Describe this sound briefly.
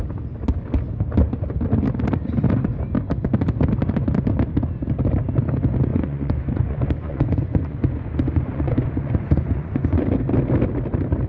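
Large aerial fireworks display in a dense barrage: many shells bursting in rapid, overlapping succession, making a continuous rumble of bangs with no let-up.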